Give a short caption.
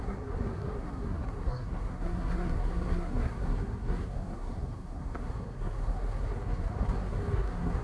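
Car running and tyre rumble heard from inside the cabin.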